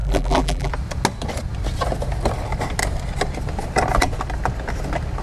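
Scattered plastic clicks and knocks as a 2015 Chevrolet Cruze's center-console trim panel is pried with a plastic panel removal tool, working its retaining clips loose. The sharpest snap comes about a second in, over a steady low hum.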